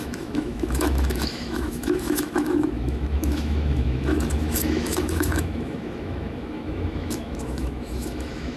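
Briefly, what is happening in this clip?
Hands working the snap-on lid of a small clear plastic slime tub: scattered clicks and crinkles of the thin plastic.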